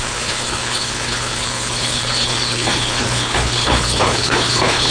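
Crickets chirping steadily, a small high chirp about three times a second, over a low steady hum. In the second half come a few soft footsteps.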